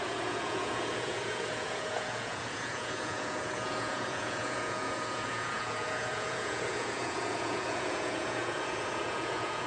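iLife A10 lidar robot vacuum running on carpet with its suction at maximum: a steady whooshing fan noise with a faint steady whine in it.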